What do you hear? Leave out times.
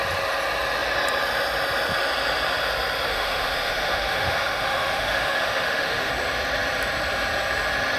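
Radio-controlled scale hydraulic excavator working while it loads dirt into a model dump truck. It gives a steady mechanical whine made of several pitched tones that drift a little in pitch as the arm and bucket move.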